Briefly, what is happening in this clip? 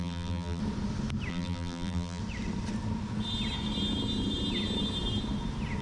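Street traffic on a wet road: a steady low rumble of car engines.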